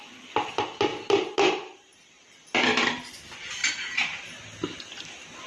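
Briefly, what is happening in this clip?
A spoon knocking and scraping against a pressure cooker and serving bowl as chunks of marinated chicken are tipped and spread onto rice.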